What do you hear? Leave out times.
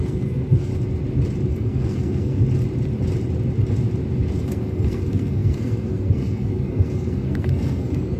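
Airliner cabin noise during taxi: a steady low rumble of the jet engines at low power with a constant hum, and scattered light knocks.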